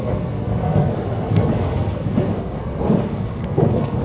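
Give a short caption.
Running noise heard inside a moving limited express train: a steady low rumble of wheels on rail with frequent irregular clicks and knocks from the track.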